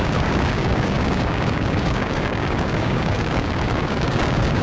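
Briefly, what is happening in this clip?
1992 Kawasaki Zephyr 550's air-cooled inline-four engine running as the motorcycle rides along, mixed with heavy wind rush on the bike-mounted microphone.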